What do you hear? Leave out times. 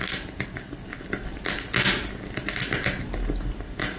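Thin wax candle burning tilted over a bowl of water, with molten wax dripping into the water.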